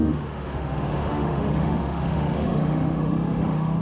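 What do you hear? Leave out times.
A Beta 300RR two-stroke dirt bike engine running under constantly changing throttle.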